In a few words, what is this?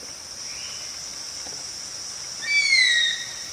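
bird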